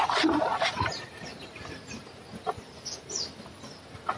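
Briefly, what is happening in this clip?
Leaves and branches rustling.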